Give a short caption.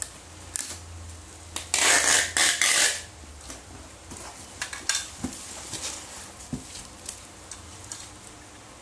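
Packing tape ripping off a handheld tape gun dispenser as strips are pulled across a cardboard box, about five long rasping pulls. Between them come shorter clicks and knocks from the dispenser and the box being handled.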